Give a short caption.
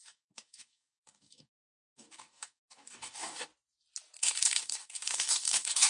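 Foil trading-card pack wrappers being torn open and crinkled in two long noisy spells, with light clicks and rustles of cards being handled in between.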